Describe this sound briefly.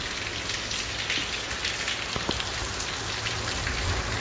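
Steady downpour of rain falling on the street and rooftops.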